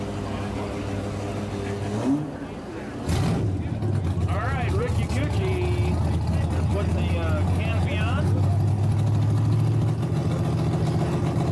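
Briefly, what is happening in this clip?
Harley-Davidson KR flathead V-twin race engine running steadily at idle.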